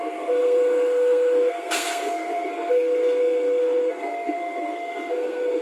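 Level-crossing warning alarm sounding in an alternating two-tone pattern, a lower and a higher note each held for about a second, over the running noise of an electric commuter train passing close by. A short hiss comes about two seconds in.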